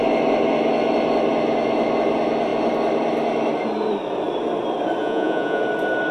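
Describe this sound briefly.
MTH O-scale Kansas City Southern diesel locomotive model running on its track, its onboard sound system playing a diesel engine drone with a turbo whine.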